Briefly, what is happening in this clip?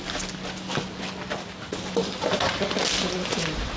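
Footsteps and scattered wooden knocks as old wooden boards and planks are carried and handled.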